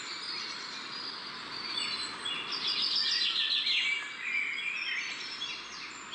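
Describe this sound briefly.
Many small birds chirping and twittering together, with repeated quick runs of rapid notes, over a steady hiss.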